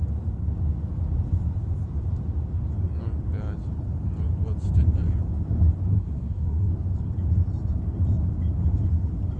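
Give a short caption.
Road and engine noise inside a moving car's cabin: a steady low rumble.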